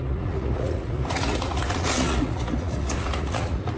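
Light handling noise: soft, scattered clicks and taps of fingers and small plastic pieces on a plastic chocolate mould as marshmallows are pressed on, starting about a second in.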